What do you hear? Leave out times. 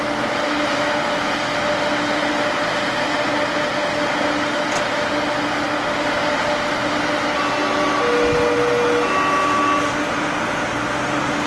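RET metro train standing at the platform, its equipment humming steadily with a mechanical-fan rush.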